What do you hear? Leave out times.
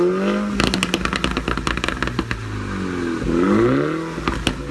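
2016 MINI John Cooper Works exhaust, its 2.0-litre turbocharged four-cylinder revved repeatedly while standing still.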